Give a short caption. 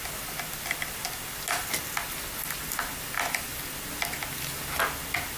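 Irregular light clicks and taps of a small metal pick and parts against a Samsung Galaxy S5's metal midframe as it is worked by hand.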